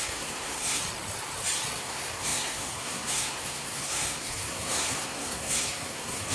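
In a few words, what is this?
band sawmill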